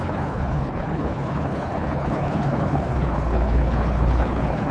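Steady outdoor noise of road traffic, with a low rumble that swells about three seconds in.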